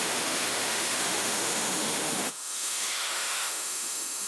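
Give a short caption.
CNC plasma torch cutting 1/4-inch mild steel: a loud, steady rushing hiss from the arc.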